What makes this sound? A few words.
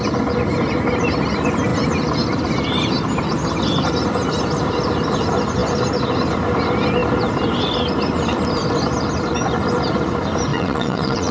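birds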